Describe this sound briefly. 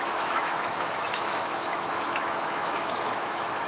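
A litter of Vizsla puppies lapping and smacking at wet puppy mush from a shared pan: a steady mass of many small wet clicks and slurps.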